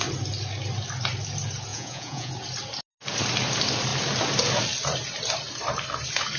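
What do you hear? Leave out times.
Onions and garlic sizzling in oil in a nonstick frying pan, with a spatula scraping and tapping against the pan as they are stirred.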